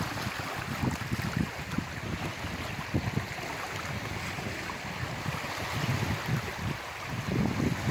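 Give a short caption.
Small sea waves lapping and washing among boulders at the shoreline.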